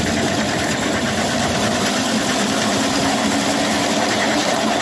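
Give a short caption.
A 7¼ inch gauge battery-electric miniature locomotive running along the track, making a steady mechanical running noise with a hum.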